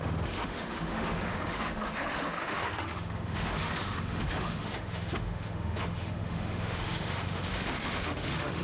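Ford Bronco crawling slowly over rocks, its engine running low and steady under irregular cracks and clicks of rocks crunching and shifting under the tyres.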